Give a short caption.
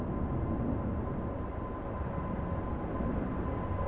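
Boeing 777-300ER's twin GE90-115B turbofan engines at takeoff thrust during climb-out: a jet roar with a steady whining tone, growing louder as the plane comes closer.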